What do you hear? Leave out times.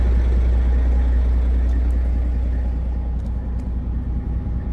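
Detroit Series 60 12.7-litre diesel engine of a 1989 Kenworth W900 dump truck idling steadily.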